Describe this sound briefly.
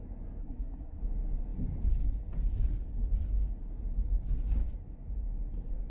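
A car on the move: a steady low rumble of engine and road noise, with scattered sharp knocks.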